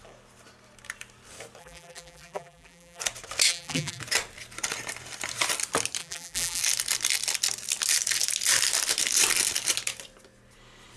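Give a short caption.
Clear plastic wrapper on a pack of trading cards crinkling and tearing as the pack is opened and the cards are handled.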